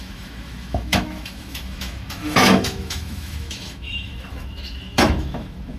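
Stainless-steel gas stove body knocking and clanking as it is handled and turned over. There are two light knocks about half a second in, the loudest knock about two seconds in, and another about five seconds in.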